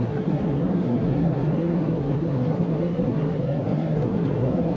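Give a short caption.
Audi engine pulling steadily in seventh gear at around 340–350 km/h, heard from inside the cabin under heavy wind and tyre roar. It is a flat, unbroken drone as the car slowly gains speed near its top end.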